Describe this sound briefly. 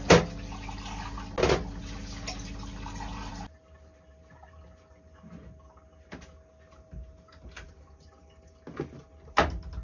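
Cups and dishes being washed by hand at a caravan's stainless steel sink, clattering and clinking.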